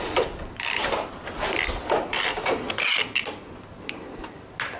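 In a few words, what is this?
ratchet wrench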